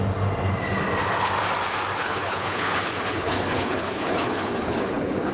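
Jet roar from a formation of T-50B Golden Eagle jets passing overhead. The roar swells after about a second, with a slight falling pitch, then slowly eases.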